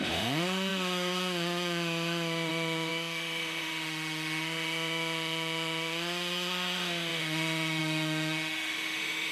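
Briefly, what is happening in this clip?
Two-stroke chainsaw on a chainsaw mill, fitted with a ripping chain, running hard under load as it rips a slab lengthwise from a log.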